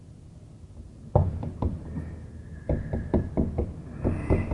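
A single knock, then about a second and a half later a quick run of light knocks and taps, as the emptied plastic paint cup and a palette knife are set down and handled on the work table.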